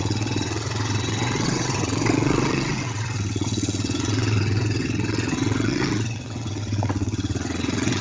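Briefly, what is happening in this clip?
ATV engine running as it rides over rough woodland ground.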